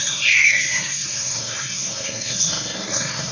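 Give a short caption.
Steady high-pitched insect chorus, crickets or cicadas buzzing in the forest.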